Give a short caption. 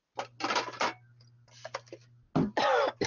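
A woman coughing harshly in two bouts.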